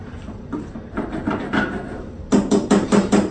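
Slotted spatula stirring curry in a metal frying pan, with light clatters against the pan, then a quick run of about six sharp knocks of the spatula against cookware about two and a half seconds in.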